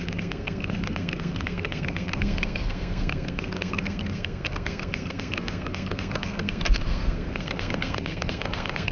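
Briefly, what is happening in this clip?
Trigger sprayer of a K&N Power Kleen filter-cleaner bottle squeezed over and over, spritzing cleaner onto a cotton-gauze air filter in a steady run of quiet clicks and spray hiss, with a couple of louder knocks.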